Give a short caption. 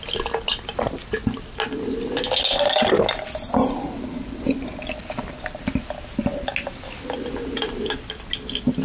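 Close-miked gulping and swallowing of a drink from a glass jar mug.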